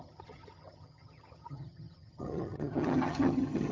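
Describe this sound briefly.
Water lapping and trickling around a small wooden boat.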